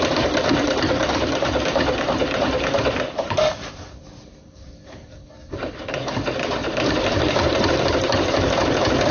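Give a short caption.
Electric household sewing machine stitching through a thick, layered cotton seam, run at a gentle pace so the needle does not break.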